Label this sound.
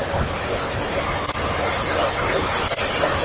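computer mouse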